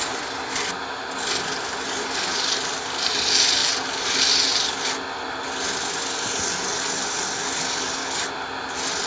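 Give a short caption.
Sandpaper held against a walnut handle spinning on a wood lathe, rubbing in uneven swells of hiss over the lathe's steady hum.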